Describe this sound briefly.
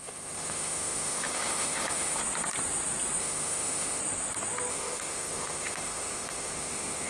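Steady high-pitched insect chorus over swampy grassland.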